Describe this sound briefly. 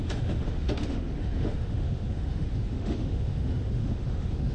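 Wind rumbling on the microphone of a camera riding on a moving bicycle.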